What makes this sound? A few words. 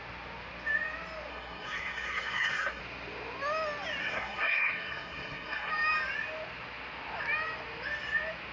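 cat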